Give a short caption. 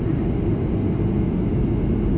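Boeing 737-300's CFM56-3 turbofan engines running steadily at low thrust as the airliner taxis on the runway, heard from inside the cabin over the wing: a constant low rumble with a steady hum.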